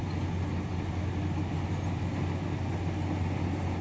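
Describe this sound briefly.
Maxxi Bimo NDR 102L rice combine harvester running steadily while harvesting rice: a continuous engine and machinery drone with a strong low hum.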